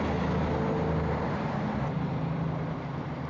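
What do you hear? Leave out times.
Busy multi-lane urban road traffic.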